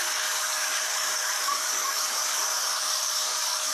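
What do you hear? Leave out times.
Hose-type pet blow dryer blowing steadily on a freshly bathed, shaved dog, a loud rushing air noise with a steady hum. Short high chirps break through it here and there.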